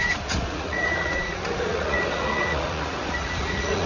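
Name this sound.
car chime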